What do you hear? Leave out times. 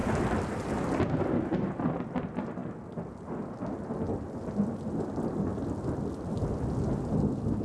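A steady rush of flowing stream water.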